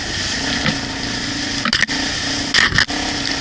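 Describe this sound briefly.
Dirt bike ridden along a rough forest trail, heard through a helmet-mounted camera: a steady engine hum under wind hiss, broken by a dozen or so sharp, irregular knocks and rattles as the camera jolts over bumps.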